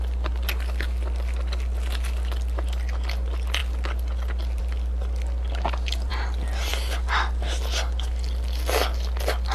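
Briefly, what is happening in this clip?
Close-miked chewing and biting of braised ribs.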